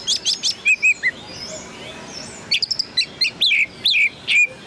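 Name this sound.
magpie-robin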